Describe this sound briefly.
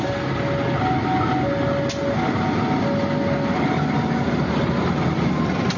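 KAI diesel-electric locomotive running light at low speed as it passes close by, its engine noise loudest mid-way, with a few sharp clicks. Throughout, a level crossing warning bell rings in a steady two-tone alternation.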